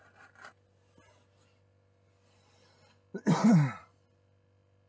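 A person coughs once, loudly, about three and a half seconds in, with some faint handling rustle near the start. Under it runs the faint steady hum of a minnow-bucket bubbler (aerator).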